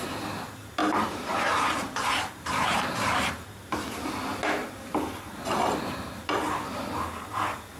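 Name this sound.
spatula stirring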